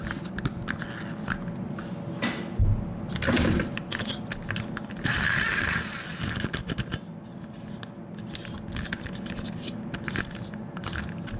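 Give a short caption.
Plastic toy monster trucks being handled: clicks, rattles and scraping of hard plastic parts.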